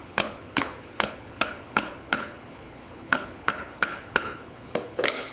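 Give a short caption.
Hammer tapping the case cover of a BMW E30 188 mm limited-slip differential down onto the carrier.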